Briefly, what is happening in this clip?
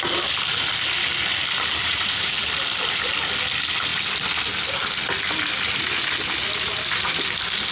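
Flour-battered chicken pieces deep-frying in hot oil in a wok: a steady sizzle throughout.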